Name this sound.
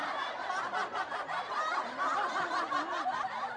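laughter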